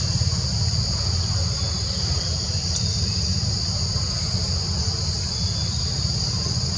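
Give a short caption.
Steady, unbroken high-pitched drone of forest insects, with a low rumble underneath.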